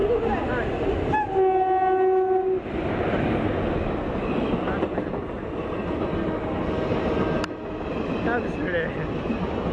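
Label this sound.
train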